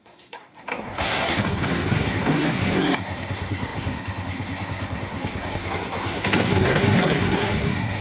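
Honda CD70's small four-stroke single-cylinder engine starting about a second in and running with an even beat, its revs rising again around six seconds in. The engine runs on a newly fitted Euro 2 air filter.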